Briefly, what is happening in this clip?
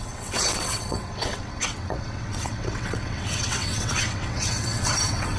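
Compact tractor engine idling steadily in the background. Over it come irregular crunches and rustles of footsteps in dry leaves, with clicks of a steel winch cable being pulled out and handled.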